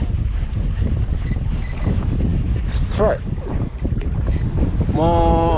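Wind buffeting the microphone in a steady low rumble on open sea. A short vocal sound cuts in about three seconds in, and a held voiced call near the end.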